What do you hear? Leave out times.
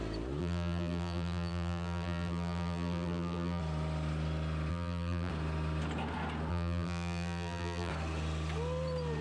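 Engine of a compact loader running steadily under the operator, heard from the seat while driving.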